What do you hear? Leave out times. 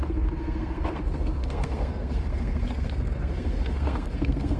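A small engine running steadily with a fast, even pulse, over a low rumble, with a few scattered clicks and knocks.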